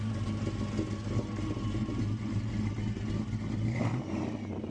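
1957 Chevrolet 210's 350 V8 with a mild cam, rumbling steadily as the car drives off. The engine note changes briefly about four seconds in.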